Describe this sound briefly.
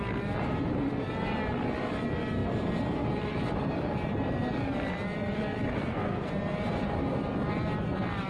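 A Wiplash Gasser RC helicopter flying under power, its petrol engine and roughly 1.7 m rotor running steadily.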